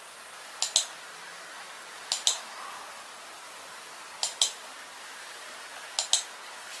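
Rii RK200 wireless mouse button clicking: four pairs of quick, sharp clicks about one and a half to two seconds apart. A fast run of keystrokes on the Rii RK200 keyboard starts right at the end.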